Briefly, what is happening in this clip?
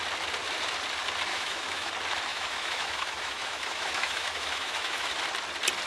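Steady rain.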